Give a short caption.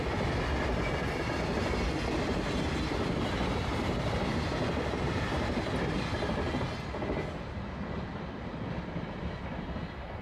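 JR Freight EF210 electric locomotive and its long container freight train passing.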